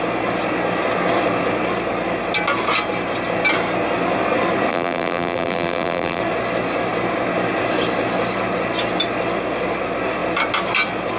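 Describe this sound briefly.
Fishing boat's engine running steadily.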